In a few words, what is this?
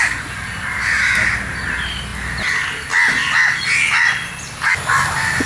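crow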